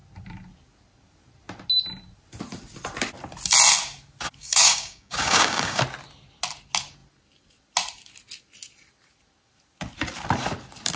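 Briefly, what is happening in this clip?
Whole coffee beans poured into a plastic dosing cup on a scale, rattling and clicking in a run of short bursts.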